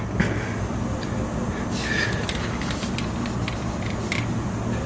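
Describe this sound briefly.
Scattered light metallic clicks and taps.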